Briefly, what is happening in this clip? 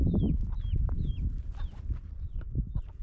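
Chickens calling.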